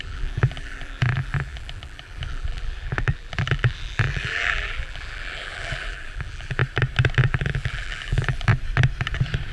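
Snow scraping and hissing under a board sliding down a groomed slope, with a low rumble and irregular sharp clicks and knocks. The scraping swells for a moment about halfway through.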